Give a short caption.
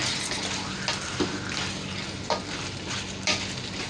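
Wooden spatula stirring chicken pieces in a stainless steel wok, with several sharp scrapes and knocks against the metal over a faint steady sizzle of the meat frying in oil.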